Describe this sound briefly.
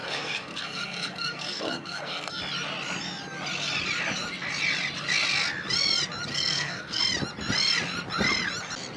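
Wild birds calling.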